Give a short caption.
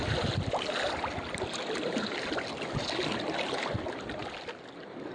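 Water swishing and splashing around a small wooden canoe as it is paddled by hand with a wooden paddle, the sound swelling with the strokes.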